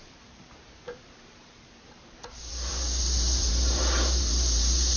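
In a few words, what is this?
hammer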